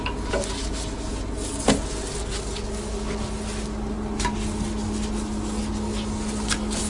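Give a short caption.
A damp cloth is rubbed over a ceramic toilet tank.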